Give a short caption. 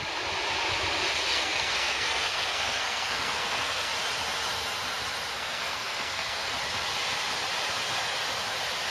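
Freight train passing: the DSB MZ-class diesel locomotive at the head goes by.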